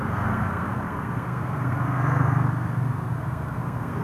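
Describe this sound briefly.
Yamaha motor scooter being ridden, heard from the rider's seat.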